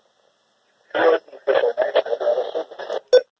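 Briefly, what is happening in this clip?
Midland weather radio's speaker playing the NOAA Weather Radio weekly-test broadcast.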